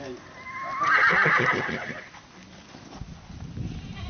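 A horse whinnies for about a second, starting about a second in: a quavering call that rises in pitch. Hoof steps come from a horse stepping back out of a trailer.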